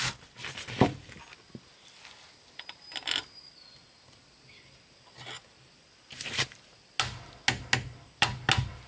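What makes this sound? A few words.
knocking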